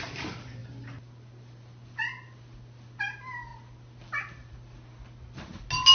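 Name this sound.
cat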